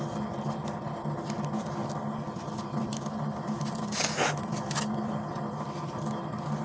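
Clumps of dry sandy soil and gravel crushed and crumbled in bare hands: a gritty rustle with small clicks of falling grains, and a louder brief scrape about four seconds in, over a steady low hum.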